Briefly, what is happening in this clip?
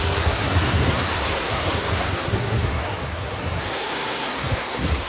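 Small, fast-flowing river rushing over rocks in a steady wash of whitewater.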